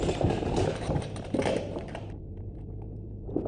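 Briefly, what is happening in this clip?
Small die-cast toy cars clattering and rattling against each other and a plastic storage box as they are rummaged through.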